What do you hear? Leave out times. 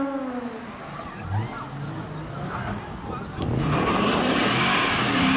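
A car doing a burnout.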